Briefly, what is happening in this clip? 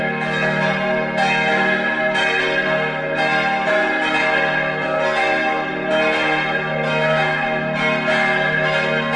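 Full peal of St. Gallus's four church bells, tuned E♭, G, B♭ and C, all ringing together in a continuous, overlapping stream of strikes whose tones hang on between blows. By their sound the uploader takes them for modern bells cast by Kurtz of Stuttgart.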